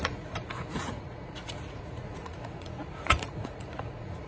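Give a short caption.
Light clicks and taps of clear plastic cutting plates and a metal die being handled and lined up at the entry of a hand-cranked die-cutting machine.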